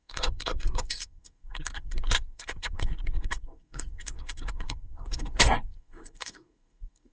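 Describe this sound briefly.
Irregular clicks, taps and knocks of hands working inside an opened laptop: plastic connectors and wires being unplugged and a small screwdriver working on the motherboard.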